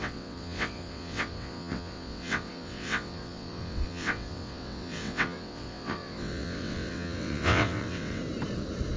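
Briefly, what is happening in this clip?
Kitchen knife cutting through an onion onto a wooden cutting board.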